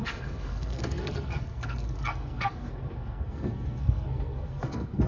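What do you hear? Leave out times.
Hens sitting on the nest calling as eggs are taken from under them.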